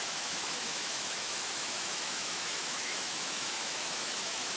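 Waterfall pouring onto rocks close by: a steady, loud rush of falling and splashing water.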